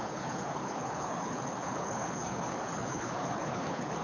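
An insect singing: one faint, steady, high-pitched note that holds level and breaks off near the end, over faint outdoor background hiss.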